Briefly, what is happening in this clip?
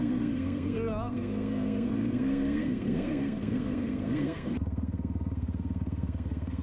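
Dirt bike engines revving up and easing off as the bikes ride a forest trail, the pitch rising and falling with the throttle. The sound changes abruptly several times as one riding clip cuts to the next.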